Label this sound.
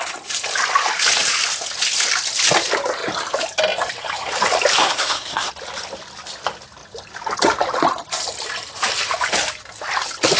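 boiling pot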